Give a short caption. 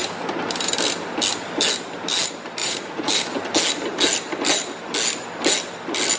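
Ratcheting screwdriver backing out the door lock's retaining screws on the edge of a car door.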